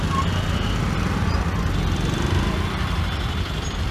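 Auto-rickshaw's small engine running as it drives through busy street traffic: a steady low rumble heard from inside the open cab.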